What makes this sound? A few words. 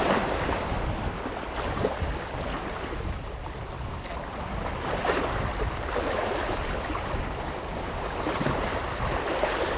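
waves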